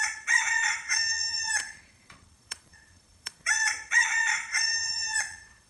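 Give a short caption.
Recorded rooster crowing played back through a laptop speaker.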